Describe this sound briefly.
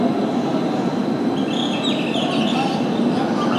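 Station platform ambience: a steady hum and rumble from the electric commuter trains standing at the platform.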